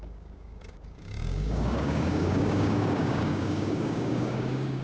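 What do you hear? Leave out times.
A car door knocks shut.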